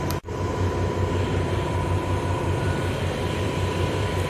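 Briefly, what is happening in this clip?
Steady drone of heavy machinery.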